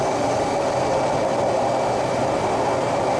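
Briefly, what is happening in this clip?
Inside an F/A-18 Hornet's cockpit, the jet's twin engines and the rushing airflow over the canopy make a steady, loud rushing noise with a thin high whine running through it. It swells and eases slightly a few times as the jet manoeuvres.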